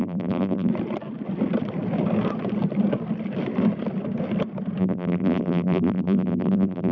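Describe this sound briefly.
Steady, muffled underwater rumble and hiss picked up by a submerged camera, with many faint scattered ticks.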